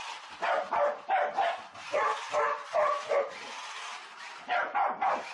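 A dog barking over and over in quick runs of short barks, several a second, easing off briefly a little past the middle before starting again.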